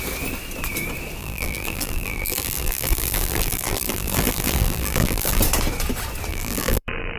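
Intruder alarm sounding, a high tone warbling steadily up and down. From about two and a half seconds in, loud crackling and rustling of branches and brambles as someone pushes through the undergrowth, and a sharp knock near the end.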